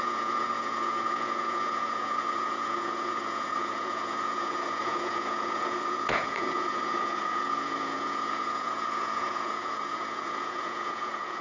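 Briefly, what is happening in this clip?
Zontes G1X 125 motorcycle's single-cylinder engine pulling in gear.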